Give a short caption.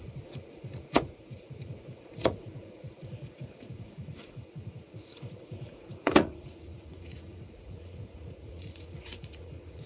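Knife and gloved hand working a bluegill on a plastic cutting board while skinning it.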